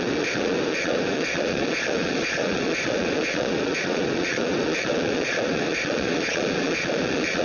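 Loud, harsh static-like noise that pulses evenly about twice a second.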